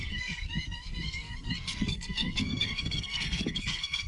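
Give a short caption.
A large flock of waterfowl calling continuously, many high, wavering calls overlapping one another, over a low rumble.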